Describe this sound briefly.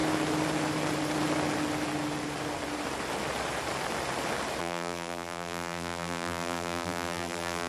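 Steady hiss of rain falling around a camp tarp.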